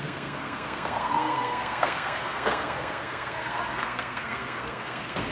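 Ice hockey rink ambience during play: skates scraping on the ice and a few sharp clacks of sticks and puck, over spectators' voices.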